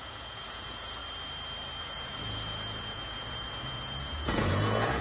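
Electric drill running steadily with a high motor whine as a twist bit bores through a car's plastic front bumper. It gets louder and dips slightly in pitch shortly before it stops suddenly near the end.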